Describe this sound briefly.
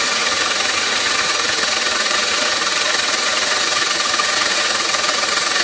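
CNC milling machine's end mill cutting a clear plastic block, a steady whine of the spindle and cutter; this is a finishing pass cleaning up the rough cut.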